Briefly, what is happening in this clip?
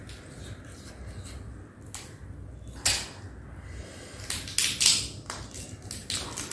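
Cooked crab shell being cracked and pulled apart by hand.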